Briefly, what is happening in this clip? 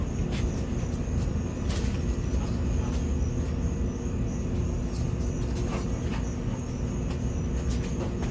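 Crickets chirping in a steady high trill over a low, even rumble, with scattered sharp clicks and taps.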